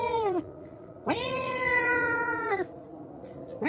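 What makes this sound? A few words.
cat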